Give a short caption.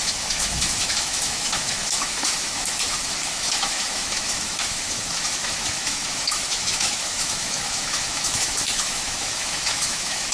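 Heavy rain pouring down in a thunderstorm.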